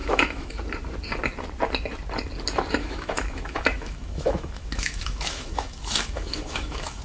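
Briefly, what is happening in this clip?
Close-miked chewing of a crisp waffle filled with whipped cream: many small crunches and wet mouth clicks, steady throughout.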